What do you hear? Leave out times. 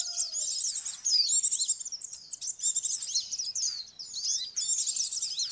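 Sunbirds twittering noisily in a fast, unbroken stream of high, thin chirps, as in a lure call used to draw in sunbirds. Softer, lower calls break in now and then.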